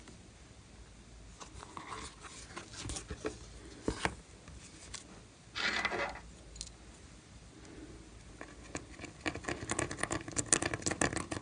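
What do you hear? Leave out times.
Pressed eyeshadow being scraped out of a palette pan with a small metal tool: rapid scratchy clicking in two long spells, with a few separate knocks and handling sounds before it.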